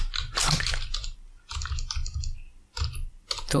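Typing on a computer keyboard: a quick run of separate keystrokes, irregularly spaced.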